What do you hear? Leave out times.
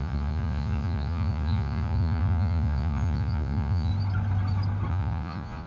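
Komatsu crawler bulldozer's diesel engine running under load while pushing soil and rock, a steady low drone.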